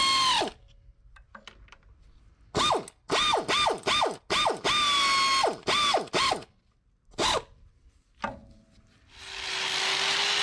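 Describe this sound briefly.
Pneumatic ratchet run in short bursts on the bolts of a new water pump on a three-cylinder IH 533 tractor engine, its motor whine dropping in pitch as each bolt pulls tight.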